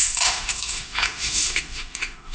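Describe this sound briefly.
Close-up eating sounds of someone chewing chicken kottu: irregular wet clicks, crunches and mouth smacks, louder in a few stretches.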